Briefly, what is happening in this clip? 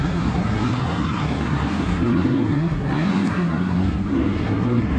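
Motocross dirt bike engine under race load, revving up and down again and again as it is throttled and shifted around the track.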